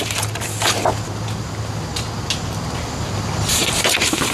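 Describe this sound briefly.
Printed paper instruction sheets rustling and crackling as the pages are leafed through by hand, in short bursts.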